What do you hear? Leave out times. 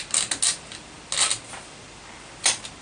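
Scattered light clicks and taps of small metal parts and tools being handled while fitting parts to an RC monster truck's suspension.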